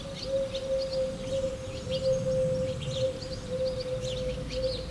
Chamesson, France - Turtledoves
In this small village of the Burgundy area, we are in a very old wash-house. Just near, turtledoves are singing a very throbbing vocal. Around, swallows are moving fast and singing on an electric wire.
31 July